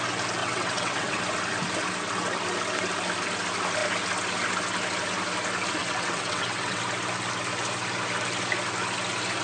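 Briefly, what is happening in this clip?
Steady trickling and bubbling of water in an aerated aquaponics tilapia tank, with a low steady hum underneath.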